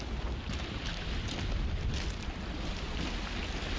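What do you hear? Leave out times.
Wind buffeting the microphone on an open estuary shore.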